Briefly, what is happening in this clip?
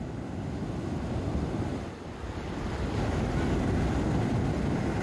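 Choppy open-sea water rushing and splashing, with wind on the microphone.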